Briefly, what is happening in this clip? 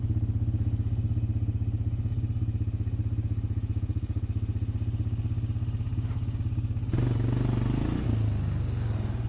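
2004 Honda Recon ES 250 ATV's single-cylinder four-stroke engine running steadily as the quad is ridden along a trail.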